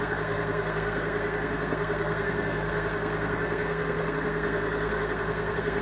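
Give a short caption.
Mercedes OM605 inline five-cylinder diesel idling steadily with an even, pulsing beat, running in a 1957 Series 1 Land Rover on the first start of the engine swap.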